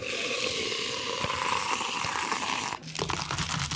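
Milk poured in a steady stream from a pack into a plastic cup for about three seconds, then ice cubes tipped in from a metal scoop, clattering against the cup.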